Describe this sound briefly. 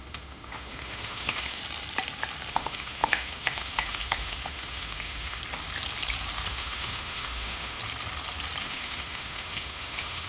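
Food sizzling as it fries in a pan.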